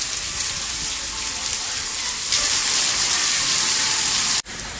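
Heavy rain pouring down onto stone paving, a steady hiss that grows louder about two seconds in and cuts out for an instant near the end.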